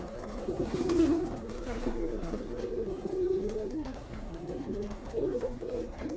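Several domestic Rakdher pigeons cooing, their low coos overlapping one another.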